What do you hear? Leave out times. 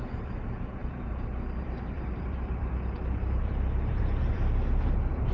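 Mercedes Vario diesel truck driving at low speed.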